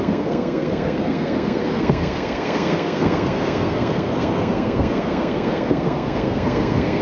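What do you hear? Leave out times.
Whitewater rapid rushing and splashing around a kayak running through it, with wind buffeting the microphone.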